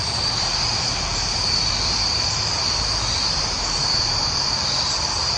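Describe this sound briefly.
Crickets chirring outdoors at dusk: a faint, steady high trill, with a soft low rumble beneath.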